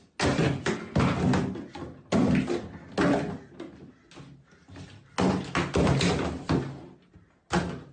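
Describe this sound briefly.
Shampoo and toiletry bottles knocked off a bathtub ledge, thudding and clattering into the tub in several separate bursts of knocks.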